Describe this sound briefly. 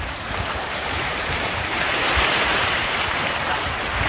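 Sea waves washing against a rocky shore: a steady rush of surf that swells and eases.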